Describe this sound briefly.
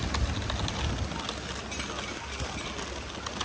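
Wind buffeting the microphone.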